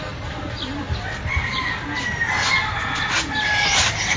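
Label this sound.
weapon swish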